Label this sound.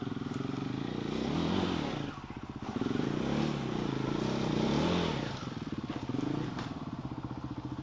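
dirt bike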